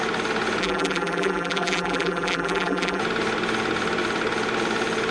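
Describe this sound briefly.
Film projector running: a loud, steady mechanical clatter with a constant whine, picked up while the silent home movie was transferred.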